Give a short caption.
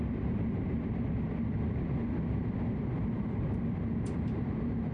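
Hokuriku Shinkansen train heard from inside the passenger car while running between stations: a steady, unbroken rumble with a constant low hum.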